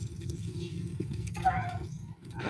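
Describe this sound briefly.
Grilled fish being lifted off a round wire grill rack and set on a plastic plate: a handful of short, soft handling sounds over a steady low hum.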